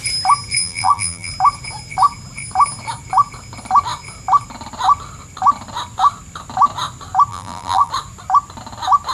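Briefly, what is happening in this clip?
White-breasted waterhen calling.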